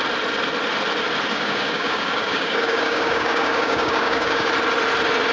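Metal lathe running with a boring bar taking a roughing cut inside the bore of a steel ring: a steady mechanical hum with a held tone, a little louder from about two and a half seconds in.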